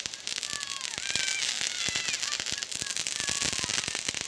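A string of firecrackers crackling in a rapid, uneven run of sharp pops, with a few short high chirps over it.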